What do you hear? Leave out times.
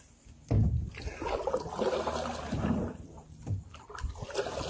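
Canoe paddle strokes.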